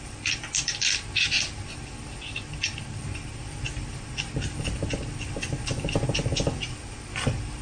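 Plastic selfie stick (Velbon & Coleman CVSS-6) being handled: a few light clicks and scratches, then a quick run of fine ratcheting ticks as a part of the grip is twisted, and one last click.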